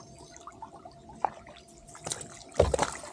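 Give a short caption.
Water splashing and dripping beside a kayak while a hooked striped bass is fought and brought in, with a few sharp knocks.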